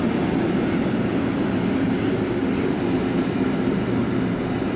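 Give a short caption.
Intermodal freight train of pocket wagons loaded with semitrailers passing close by, its wheels rolling steadily on the rails.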